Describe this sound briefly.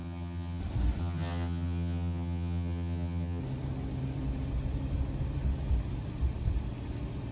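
Steady cabin noise of a car being driven: low engine and tyre rumble with a blowing hiss from the heater fan.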